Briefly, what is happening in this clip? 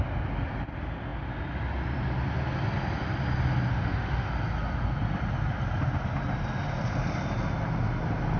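Diesel multiple unit trains passing: a Class 156 Super Sprinter's underfloor diesel engines running steadily as it goes by, with wheel and rail noise.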